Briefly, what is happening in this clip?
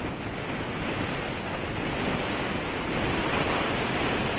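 Honda CB500 motorcycle engine running while riding.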